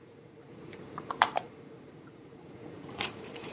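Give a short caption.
Hard plastic toy being handled.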